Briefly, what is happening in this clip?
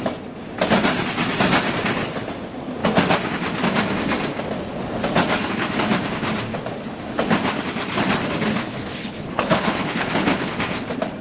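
Freight train autorack cars rolling over a double diamond rail crossing.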